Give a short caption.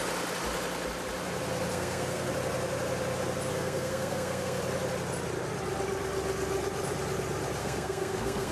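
Airboat engine and propeller running steadily.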